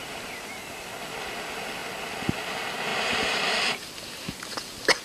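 Someone blowing a long steady breath into a smouldering tinder bundle to bring a friction-fire ember to flame: a breathy hiss that swells for about four seconds, then stops abruptly. A sharp click follows about a second later.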